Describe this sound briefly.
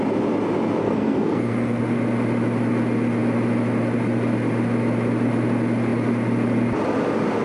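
Steady, loud drone of an airliner's engines in flight, heard from inside the aircraft, with a low steady hum in two stretches and small sudden changes in the noise at several cuts.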